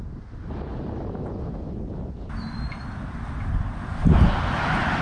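Outdoor background noise: a steady low rumble with a noisy hiss above it, which becomes louder about three and a half seconds in, starting with a low thump.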